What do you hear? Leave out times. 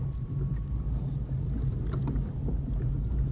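Wind rumbling steadily on the action camera's microphone out on open sea.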